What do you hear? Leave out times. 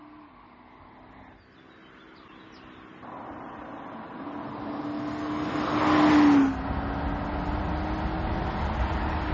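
Audi SQ5's 3.0-litre V6 engine accelerating.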